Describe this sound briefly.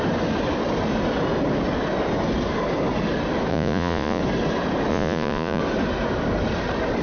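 Norfolk Southern freight train of bathtub gondola cars rolling past at close range: a loud, steady rush of steel wheels on rail with scattered clicks.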